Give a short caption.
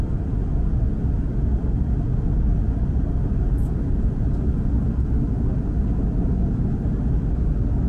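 Steady low rumble of a KTM ETS Class 93 electric multiple unit running on the line, heard from inside the passenger cabin.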